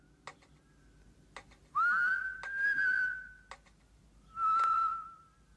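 Whistle-like tones over soft ticks about once a second. A faint steady note gives way, about one and a half seconds in, to a loud note that swoops up and is held. A second, shorter held note comes about four and a half seconds in.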